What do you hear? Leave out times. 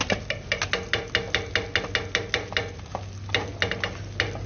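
Chopped onions sizzling as they fry in ghee in a metal karahi, being browned, while a metal ladle stirs and scrapes against the pan.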